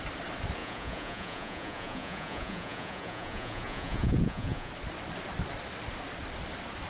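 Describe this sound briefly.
Floodwater rushing steadily across a field and past half-submerged steel culvert pipes.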